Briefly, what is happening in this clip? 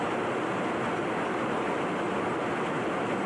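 Steady loud rush of airflow and jet engine noise inside a tanker aircraft's boom operator station.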